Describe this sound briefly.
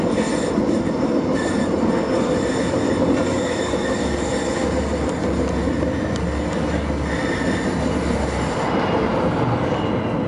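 Tram running along its track, heard from inside at the front: steady rolling and running noise.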